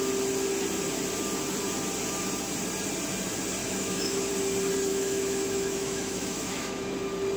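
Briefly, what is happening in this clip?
Automatic edge banding machine running: a steady motor hum under a broad high hiss from its working units.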